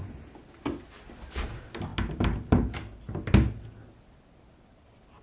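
An old kitchen drawer sliding shut, then a run of knocks and clacks as the wooden cupboard door below it is handled and pulled open, with a short high squeak about two and a half seconds in.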